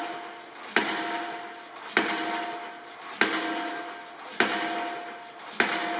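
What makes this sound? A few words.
pile driver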